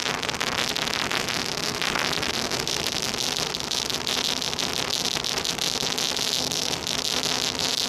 Teufelsberg, On top of his wine glass - On top of his wine glass
Wine glasses should never be filled more than half-way..
(Wine glasses, Dusan, Luisa, Me, contact microphones borrowed from John)
Germany, 5 February 2010